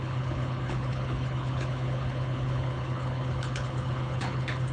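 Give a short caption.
Steady electrical hum of a running kitchen appliance.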